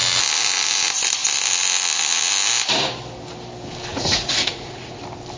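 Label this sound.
power tool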